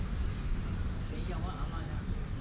A group of old people in the chat, Traffic sound, in the Park